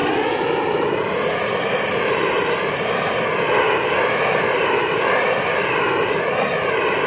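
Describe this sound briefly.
Handheld propane torch burning with a steady rushing hiss.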